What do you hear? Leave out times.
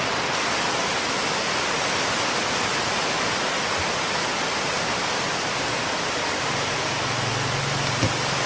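A steady, even hiss like rushing water.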